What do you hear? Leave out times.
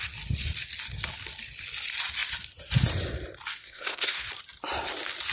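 Clear plastic refrigerator bag crinkling and rustling in irregular bursts as it is gathered around a branch and bound with string.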